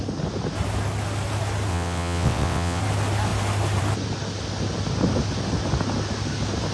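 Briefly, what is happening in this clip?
Wind buffeting the microphone on a moving boat, over the steady low drone of the boat's motor and the wash of water along the hull.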